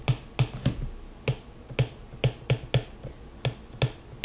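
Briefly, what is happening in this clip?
Pen stylus tapping and clicking on a tablet screen as words are handwritten.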